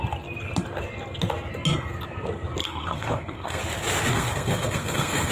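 Close-up mouth sounds of drinking water from a glass: small sharp clicks and gulps, one louder click just under one and a half seconds in. Then a steady breathy hiss lasts about two seconds near the end.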